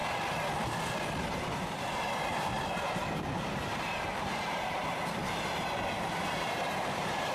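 Freight train of covered hopper wagons passing close by at speed: a steady loud rumble and clatter of steel wheels over the rails, with a faint high metallic ringing above it.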